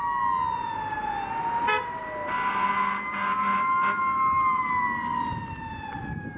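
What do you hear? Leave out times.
Fire engine siren wailing.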